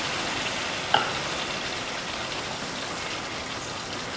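Pot of potato curry sizzling on the stove, with water freshly added to the hot oil and gravy, a steady hiss that slowly fades. There is a brief clink about a second in.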